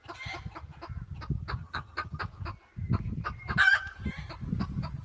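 Chickens clucking in a quick run of short calls, with a louder squawk about four seconds in, over a low rumble.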